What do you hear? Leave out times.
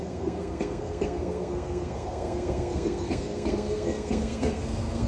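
A train passing on the rails, its wheels clacking sharply over rail joints over a steady rumble and a low hum.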